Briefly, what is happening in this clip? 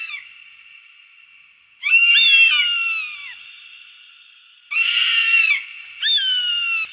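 Eagle calling: five high cries, some rough and some clear whistled notes sliding down in pitch.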